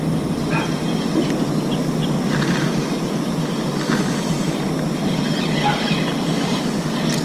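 Outdoor lakeside ambience: a steady hiss with scattered faint short chirps and clicks.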